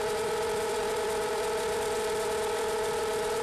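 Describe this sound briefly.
Quadcopter's brushless motors and propellers holding a steady, even whine of several constant tones over a hiss, with no change in pitch or loudness.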